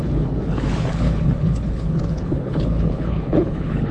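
Jet ski engine running with a steady low hum, with wind buffeting the microphone and choppy water against the hull.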